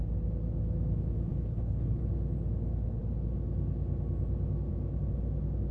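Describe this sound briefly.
Scania timber truck's diesel engine running under way, a deep steady drone.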